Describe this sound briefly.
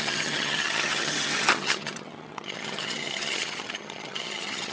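New Bright remote-control Corvette Z06 toy car driving on rough asphalt.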